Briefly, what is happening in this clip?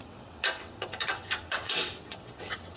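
A socket ratchet clicking in quick runs as the bolts of a car's steel battery tray are backed out, with metal clinks from the tool and the loose bolts. A steady high hiss runs underneath.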